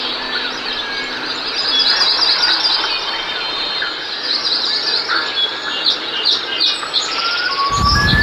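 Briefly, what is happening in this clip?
Birds calling in the forest: rapid series of high chirps and short arching whistled notes, repeated throughout.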